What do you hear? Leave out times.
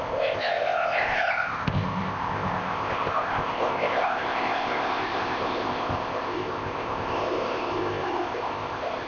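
Players' shouts and calls on a football pitch during play, over a steady low hum.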